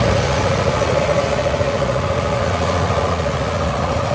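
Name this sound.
diesel engine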